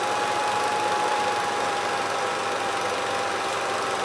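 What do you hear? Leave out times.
Film projector running: a steady motor whine that sinks slowly in pitch, over a continuous mechanical rattle and hiss.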